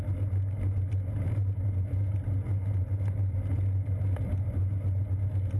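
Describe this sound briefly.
Loud, steady low rumble of wind and road vibration picked up by a seat-post-mounted GoPro Hero 2 on a moving bicycle.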